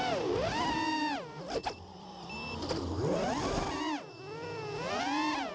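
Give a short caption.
Armattan Oomph 2206 2300kv brushless motors and propellers of a racing quadcopter whining in flight, the pitch swooping up and down constantly with the throttle.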